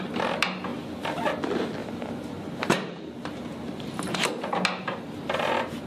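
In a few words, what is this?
hand strikes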